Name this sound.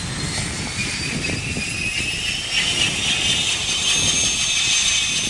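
helicopter engine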